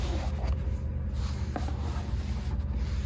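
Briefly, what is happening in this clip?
Steady low rumble of an overnight sleeper train heard inside the compartment, with rubbing and a few sharp clicks from handling close to the microphone.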